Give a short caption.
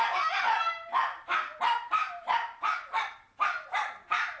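Two Shih Tzus howling along together, set off by a grandfather clock's hourly chime.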